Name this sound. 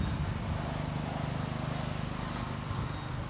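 engine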